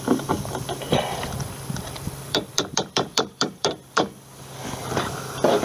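A quick run of about eight sharp mechanical clicks, roughly five a second, lasting under two seconds, from hand work on a cart wheel's bracket.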